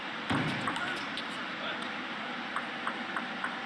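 Table tennis rally: a celluloid-type ball clicking off the rubber-faced bats and bouncing on the table, a quick series of sharp clicks a few times a second, over steady arena background noise.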